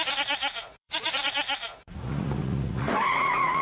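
A goat bleating twice, each bleat about a second long and wavering, then a car engine revving up into a tire squeal.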